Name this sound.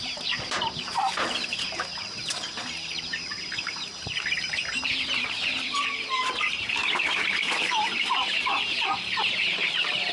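chicks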